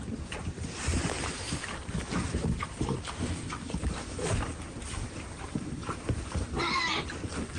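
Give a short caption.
Piglets grunting and snuffling close up as they nose at a hand.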